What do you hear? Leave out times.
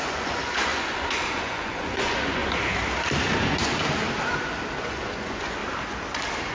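Field ambience at a youth baseball game: a steady background hiss with sharp knocks and clicks scattered irregularly through it.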